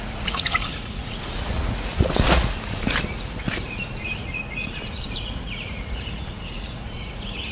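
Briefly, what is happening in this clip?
Outdoor ambience: songbirds singing in repeated short phrases over a steady low background rumble.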